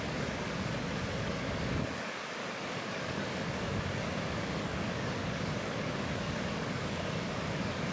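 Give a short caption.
Water pouring over a low concrete weir, a steady rushing noise.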